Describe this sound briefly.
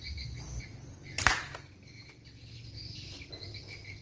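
Three sharp cracks of slingshot shots striking a wooden box target and the cup set on it.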